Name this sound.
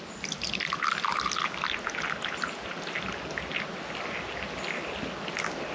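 pouring liquid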